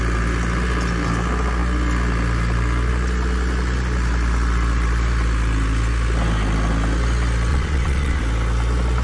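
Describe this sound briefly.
Heavy diesel engine of earthmoving machinery running steadily at a low, even pitch.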